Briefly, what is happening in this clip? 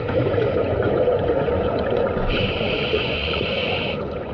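Scuba regulator breathing heard underwater through the camera housing.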